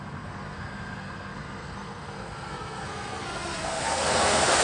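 J-10 jet aircraft flying past. A steady engine whine swells sharply over the last two seconds as the jet passes close by, its pitch sweeping down and back up as it goes over.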